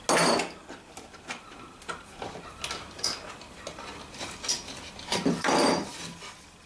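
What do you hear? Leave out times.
Small metal clamps being unscrewed and put down on a wooden workbench: a few sharp metal clanks and knocks, with light clicks and handling between them.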